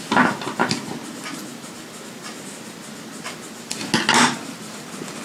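Wired fabric ribbon rustling and crinkling as the loops of a pom pom bow are handled and fluffed out, with a few short scuffs about half a second and half a second in and a sharp tap about four seconds in.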